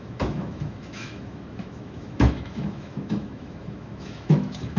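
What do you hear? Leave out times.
A stainless steel canister clanking against the rim and inside of a stainless steel bowl as it is filled by hand with seasoning salt. The clanks are scattered.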